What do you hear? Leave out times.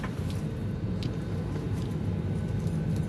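Steady low hum inside an Airbus A320 cabin while passengers board, with scattered light clicks and knocks.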